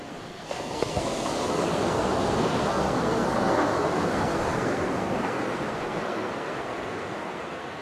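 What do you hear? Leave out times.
Ocean surf washing onto a sandy beach.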